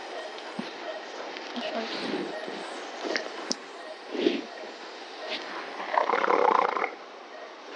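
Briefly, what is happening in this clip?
Operating-room sounds during nose surgery.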